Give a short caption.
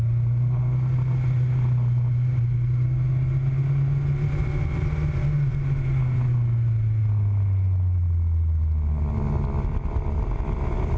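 Motorcycle engine running at low speed, heard from a camera on the front fork.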